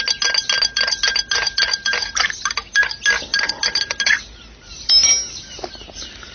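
A spoon stirring liquid in a glass jar, clinking rapidly and steadily against the glass as humate fertilizer is mixed in. The clinking stops just before four and a half seconds in. About half a second later comes one louder, ringing clink.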